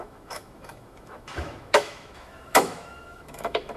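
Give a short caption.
Metal tubes and a pipe cutter handled on a wooden workbench.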